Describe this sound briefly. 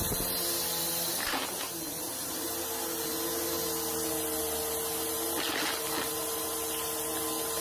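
Vacuum cleaner running steadily on carpet, its motor giving a constant whine, with irregular sharp crunches and rattles as hard debris scattered on the carpet is sucked up.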